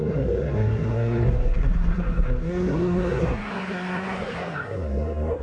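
1999 Porsche 911 (996) doing a burnout: the flat-six revs up, holds high while the rear tyres spin and squeal, then drops back toward idle near the end.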